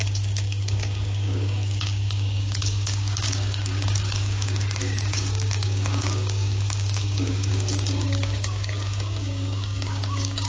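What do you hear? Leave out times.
Scallion segments sizzling and crackling in hot oil in a nonstick frying pan, stirred with a spatula, to bring out their fragrance before the eggs go in. A steady low hum runs underneath.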